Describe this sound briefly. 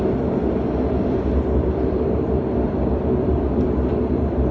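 Cabin drone of a Dash 8 Q400's two Pratt & Whitney PW150A turboprop engines and propellers while the plane taxis.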